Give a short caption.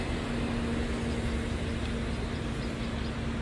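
Road traffic on a city street: a steady rumble of passing cars and buses.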